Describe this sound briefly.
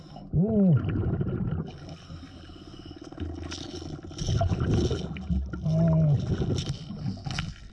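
Underwater sound of a scuba diver: breath bubbling out of the regulator, with three short muffled vocal tones from the diver that rise and fall in pitch.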